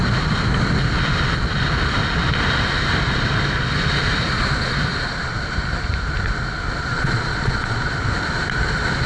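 Steady road and wind noise inside a moving campervan at highway speed: low rumble of the tyres and engine under a hiss of wind. A few light clicks, a sharper one about eight and a half seconds in, and the hiss drops off suddenly just before the end.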